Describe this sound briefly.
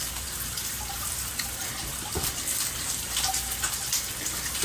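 Bacon sizzling in a frying pan on the stove: a steady crackling hiss with scattered small pops.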